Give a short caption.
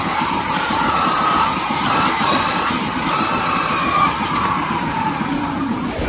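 Milking parlour machinery running steadily: a mechanical drone with a wavering whine over it, as milking units are handled under the cows.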